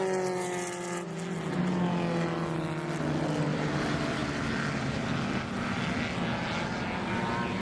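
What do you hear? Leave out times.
Several small race-car engines running at racing speed, their notes overlapping and rising and falling in pitch as the cars accelerate, lift off and shift, over a steady low engine drone.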